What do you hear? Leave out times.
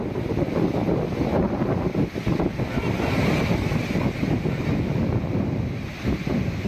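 Swollen floodwater rushing over rocks, with gusty wind buffeting the microphone.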